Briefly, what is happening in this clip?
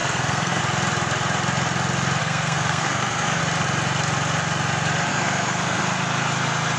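Scooter engine idling steadily.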